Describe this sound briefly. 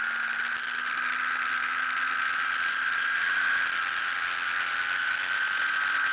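Sport motorcycle engine heard from an onboard camera at track speed, with heavy wind rush.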